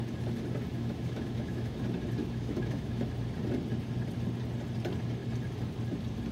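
Steady rain falling, with scattered drops ticking and a steady low hum underneath.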